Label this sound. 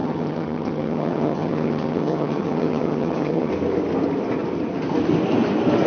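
train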